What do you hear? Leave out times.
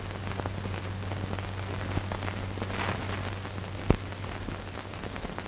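Background noise of an old film soundtrack.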